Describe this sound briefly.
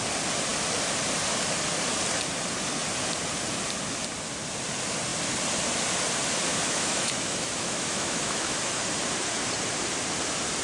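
Creek in flood: muddy floodwater rushing over rapids in a loud, steady rush of white water.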